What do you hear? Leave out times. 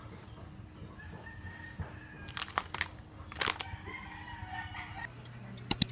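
A rooster crowing in the background. Over it come a few sharp clicks or taps.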